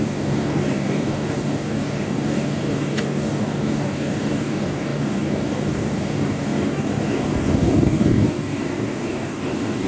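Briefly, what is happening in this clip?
A vehicle engine running steadily, a low hum.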